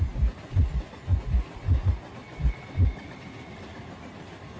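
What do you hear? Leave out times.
Electric multiple-unit commuter train passing close by.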